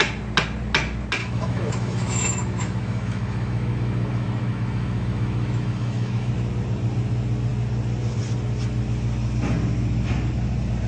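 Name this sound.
hammer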